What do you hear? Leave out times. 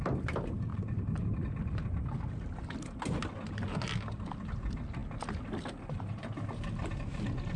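Small fishing boat under way on open water: a steady low rumble with a few sharp knocks.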